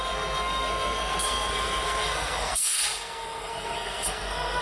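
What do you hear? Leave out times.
Norfolk Southern 6814, a former Burlington Northern EMD SD60M, leads an SD60 past with a freight train. The diesel locomotives are running.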